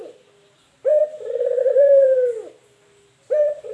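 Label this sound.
dove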